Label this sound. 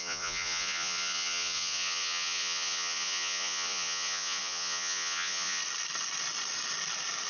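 camp stove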